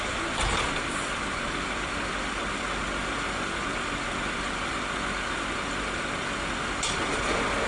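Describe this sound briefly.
Minibus engine idling steadily, heard from inside the cab.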